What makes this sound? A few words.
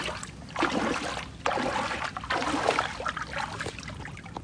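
wading footsteps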